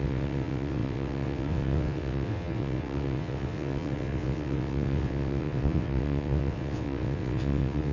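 Steady low mechanical drone of running heavy machinery, with a couple of sharper knocks near the end.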